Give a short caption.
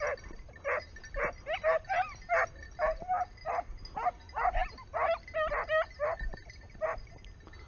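Hunting dogs barking while trailing a hare: a few single barks.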